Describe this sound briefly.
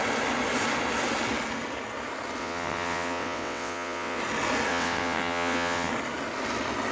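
Oxy-fuel torch flame hissing steadily as it heats a seized tractor axle shaft and hub held under a puller; the rush swells and fades as the flame is moved over the metal.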